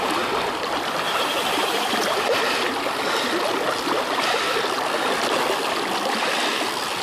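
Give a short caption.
Shallow river current running steadily over gravel and breaking around a wading angler's legs.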